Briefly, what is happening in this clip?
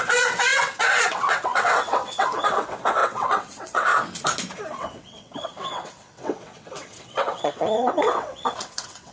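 Hybrid hens clucking in a pen.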